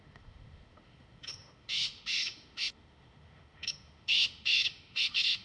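Black francolin calling twice, a couple of seconds apart. Each call is a short faint note followed by three or four loud notes in quick succession.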